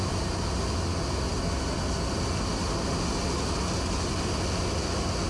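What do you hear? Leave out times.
Cessna 185 floatplane's IO-550 six-cylinder engine and propeller droning loudly and steadily inside the cockpit.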